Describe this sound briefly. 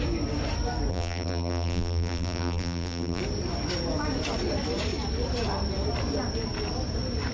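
Indistinct chatter of several people in the background, with scattered clicks, a low rumble, and a steady high-pitched tone held throughout.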